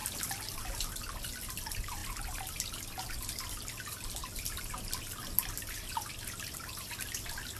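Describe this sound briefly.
Water falling from three small pipe spouts into an aquarium, trickling and splashing steadily with many small drips.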